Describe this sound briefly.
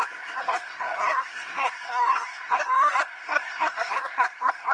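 A large flock of snow geese calling in flight overhead: a dense, continuous chorus of many overlapping short honks.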